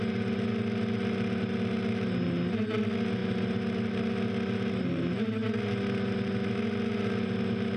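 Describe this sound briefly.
Quadcopter's electric motors and propellers buzzing steadily, heard from on board.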